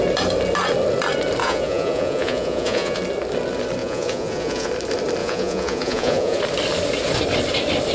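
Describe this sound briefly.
Fried rice being stir-fried in a wok: food sizzling while the cook's tool knocks and scrapes against the pan, over a steady rushing noise.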